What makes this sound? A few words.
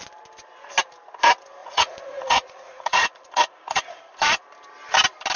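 cordless driver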